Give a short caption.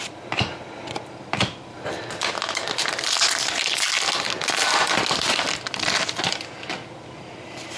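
A few sharp snaps as trading cards are flipped in the hand.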